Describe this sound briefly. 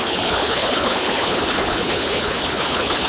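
Small two-stranded waterfall pouring over rock into a shallow, stony pool: a steady, even rush of falling and splashing water.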